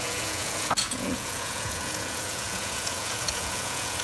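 Boneless chicken pieces frying in oil in a karahi, a steady sizzle under a faint steady hum, with one sharp click of a utensil about a second in.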